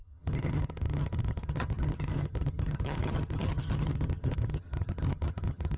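A short beep, then loud, distorted, crackling rumble from a dashcam's own microphone inside a car, running without a break.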